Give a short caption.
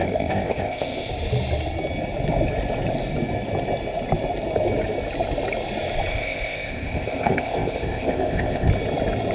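Underwater sound of a scuba dive picked up through a camera housing.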